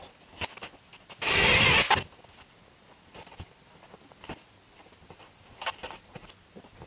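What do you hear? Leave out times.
Hands working on a model railway baseboard: scattered small clicks, taps and scrapes as a signal is fitted into place.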